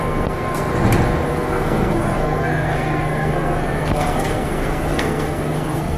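R46 subway train standing at the platform: a steady low hum from the stopped cars, broken by a few sharp clicks and knocks.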